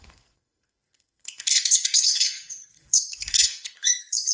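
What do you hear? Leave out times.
Pet lovebirds chirping in short, high, scratchy calls, now single and now in busy runs of rapid chirps.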